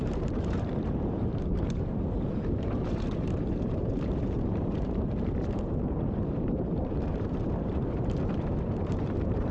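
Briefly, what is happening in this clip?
Steady rush of wind over the microphone, with rumble from the trail, during a fast downhill run.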